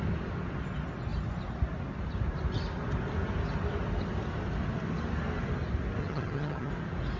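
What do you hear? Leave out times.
Steady low outdoor background rumble.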